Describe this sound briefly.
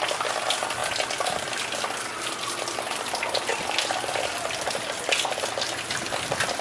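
Heavy rain falling and splashing onto wet black plastic sheeting and ground, a dense steady hiss of drops.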